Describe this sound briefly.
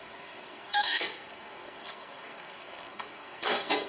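Steel ladle clinking and knocking against a kadai while stirring a thick curry, with about half a dozen separate clanks.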